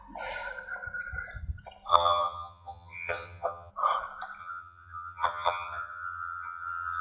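Irregular rustling, scuffing and handling noise as someone pushes through wet brush, with a steady high-pitched tone that sets in about four seconds in.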